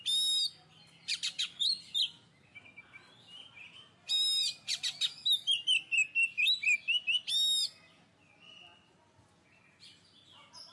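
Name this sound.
magpie-robin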